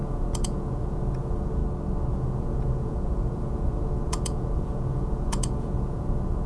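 Computer mouse clicking three times, each click a quick press-and-release pair: once about half a second in, then twice a second apart later on. A steady low hum runs underneath.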